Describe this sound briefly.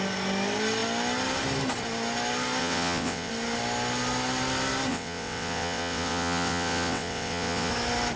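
Caterham's Cosworth 2.4-litre four-cylinder race engine, heard from the open cockpit, pulling hard at full throttle: the pitch climbs and drops back at each of several quick upshifts.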